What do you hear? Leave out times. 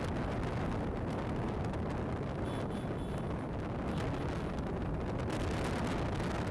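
Strong sandstorm wind blowing across the phone's microphone: loud, continuous rushing with a gusty low rumble.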